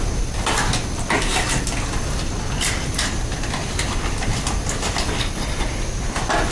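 Scattered light clicks and rustles of cardboard medicine boxes and paper leaflets being handled, a handful of separate taps spread unevenly.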